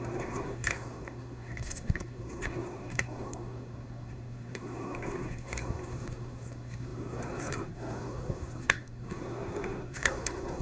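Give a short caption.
Hands handling small plastic car-radio wiring parts and their plastic bags: scattered light clicks and brief rustles, with a faint steady hum underneath.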